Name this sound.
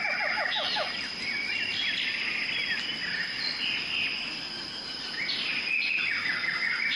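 songbird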